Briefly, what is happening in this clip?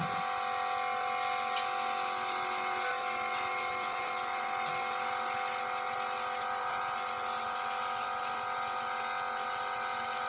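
Air compressor running steadily with a constant whine, supplying air to a spray gun used for spraying clear-coat finish.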